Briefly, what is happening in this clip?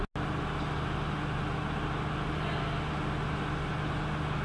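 A heavy engine idling steadily, a low even hum.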